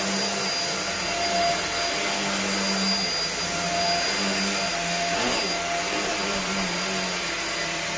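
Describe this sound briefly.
Dyson Small Ball (UP15) upright vacuum cleaner running on its minimum suction setting with a steady high-pitched motor whine, pushed back and forth over a shag rug. Its brushroll, new and with the housing cleared of fluff, drags on the pile in pulses.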